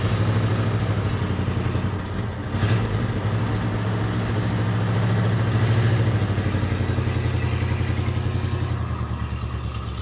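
The 1940 Cadillac's flathead V8 running and pulling as the car drives off under its own power, a sign that the clutch stuck to the flywheel has broken free. A single clunk comes about three seconds in, and the engine note swells about six seconds in before easing off.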